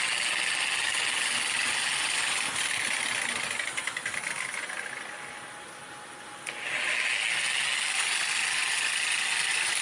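Electric rotary polisher with a wool buffing bonnet, its motor running at speed with a high whine. About three seconds in it is switched off and winds down, then about seven seconds in it is switched back on with a click and spins up to full speed again.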